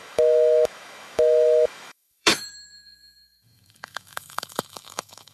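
Telephone busy signal: a two-tone beep, half a second on and half a second off, heard twice before it cuts off. A single sharp click with a short ringing follows, then irregular crackling clicks over a low hum.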